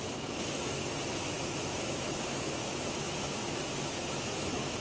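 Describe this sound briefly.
Machinery of an organic fertilizer pellet production line running: a steady, unchanging mechanical din from motors, conveyors and a rotary drum screen, with a faint thin whine.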